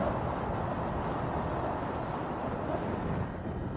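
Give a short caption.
Steady wind and road noise from a small motorcycle under way, with wind rushing over the microphone and the engine and tyres running underneath.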